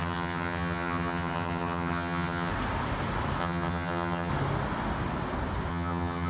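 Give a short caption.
Steady road traffic noise from a busy highway, with vehicle engines rising and fading.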